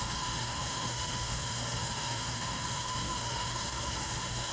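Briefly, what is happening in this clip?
Red metal electric fan running steadily: an even rush of air over a motor hum, with a constant high tone.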